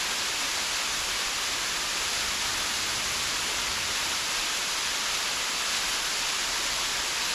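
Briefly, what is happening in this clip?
Waterfall pouring into its plunge pool: a steady, even rush of water.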